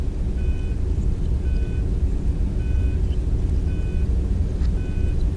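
Hospital patient monitor beeping faintly, a short beep repeating evenly about once a second, like a heart-rate tone, over a low steady hum.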